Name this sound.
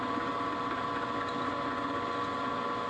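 milling machine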